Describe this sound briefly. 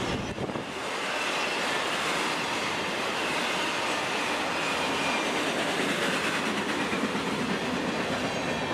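Freight train of autorack cars rolling past close by: steady, loud wheel-on-rail noise with clickety-clack over the rail joints.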